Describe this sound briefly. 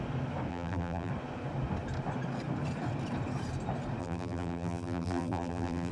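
Hyundai crawler excavator's diesel engine running steadily under load as the bucket digs and scrapes earth and stones.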